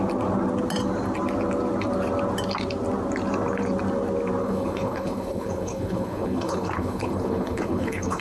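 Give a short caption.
Ginger cat eating fast from a bowl: quick, wet chewing and lapping with many small clicks and smacks. A steady hum runs underneath.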